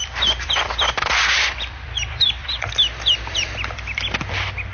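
Newly hatched ducklings, a day or two old, peeping: a steady string of short high chirps, two or three a second. A brief rustle comes about a second in.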